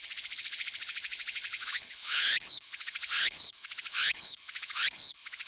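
Insects buzzing: a high, fast-pulsing trill. From about one and a half seconds in it swells and dips in repeated swoops a little under a second apart.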